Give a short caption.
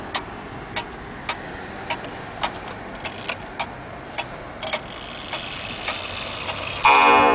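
Antique Vienna regulator wall clock ticking.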